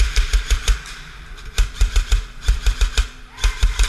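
Airsoft M4 rifle firing in four short bursts of rapid clicks, about ten shots a second.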